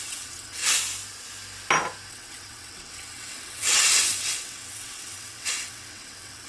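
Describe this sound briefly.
A hot stainless steel pan of butter, red wine and soy sauce hissing and sizzling in short bursts as sake is poured in and stirred.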